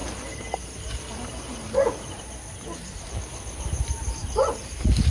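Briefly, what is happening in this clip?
Crickets and other night insects trilling steadily, a high continuous chirring, with a few faint short rustles and knocks.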